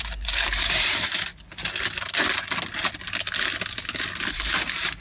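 Plastic wrapper of a Pokémon trading card pack being torn open and handled by hand: a run of rustling with a short break about one and a half seconds in.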